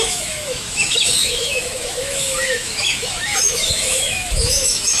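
Birds chirping: scattered short, high chirps over a low, wavering warble that comes and goes.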